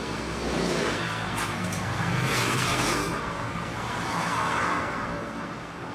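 A vehicle passing by: a rumbling noise that swells to its loudest about two and a half seconds in, then fades away.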